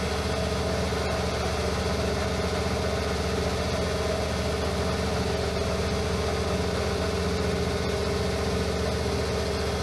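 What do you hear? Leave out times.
Metal lathe running while turning down a small hot-rolled steel crankshaft journal between centres: a steady motor and gear hum.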